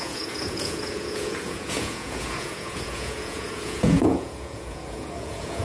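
A single loud, short thump about four seconds in, over faint steady background noise with a few light clicks and a brief faint high chirping in the first second.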